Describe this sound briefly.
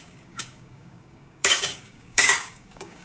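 Metal pressure cooker lid being opened and taken off: two small clicks.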